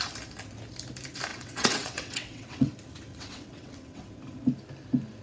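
Foil wrapper of an Upper Deck hockey card pack being torn open and crinkled, then the cards being slid out and handled.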